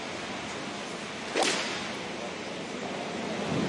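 A golf iron striking a teed ball: one sharp, crisp click about one and a half seconds in, reported as a good strike, over a steady outdoor hiss.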